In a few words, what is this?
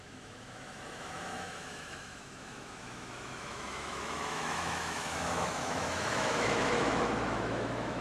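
car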